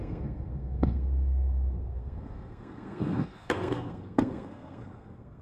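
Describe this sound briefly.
Inline skate wheels rolling over rough asphalt, with several sharp clacks of the skates landing and striking the ground.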